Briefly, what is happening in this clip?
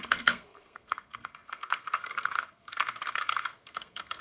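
Typing on a Newmen GM610 60% mechanical gaming keyboard fitted with new keycaps: quick runs of key clicks in several bursts with short pauses between, typed to check that the keyboard still works after the keycap swap.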